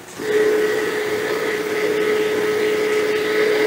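Revopoint dual-axis turntable's motor whining faintly and steadily as it tilts the platform back level to its home position, starting about half a second in and stopping at the end.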